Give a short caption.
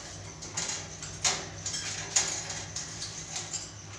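Scattered sharp clicks and taps at a wire cage of ringneck parakeets being hand-fed peanuts, about half a dozen louder ones spread irregularly.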